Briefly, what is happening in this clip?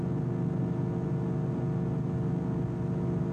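Steady electrical hum with background hiss on an old videotape recording, a low drone made of several constant tones.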